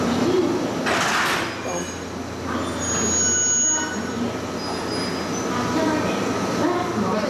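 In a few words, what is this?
train coupling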